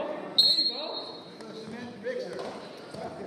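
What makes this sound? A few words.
whistle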